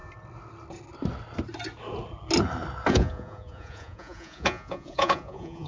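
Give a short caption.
Metal hand tools clinking and knocking against a car's front steering knuckle and brackets.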